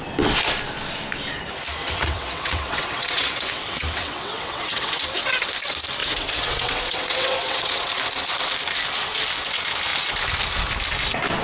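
Newspaper rustling and crinkling while grilled calçots are laid on it for wrapping, with many small crackles and taps.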